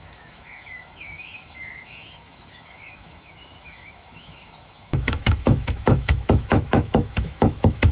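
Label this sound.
knife chopping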